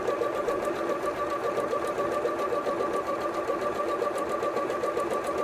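Bernette B38 computerized sewing machine stitching a satin-stitch decorative pattern at medium speed. It runs steadily, with a constant motor whine over the quick, even strokes of the needle.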